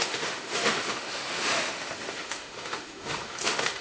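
Thick mole sauce simmering in an enamelled cast-iron pot, its bubbles popping irregularly in soft clicks and pops.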